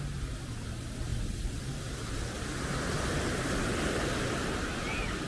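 Small waves breaking and washing up on a sandy shore, swelling about halfway through, with wind rumbling on the microphone and a low steady hum under it in the first few seconds.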